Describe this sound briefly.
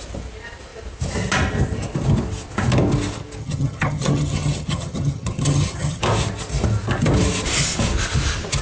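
Hands threading and tightening the plastic slip-joint nuts of a white PVC P-trap on a sink drain by hand.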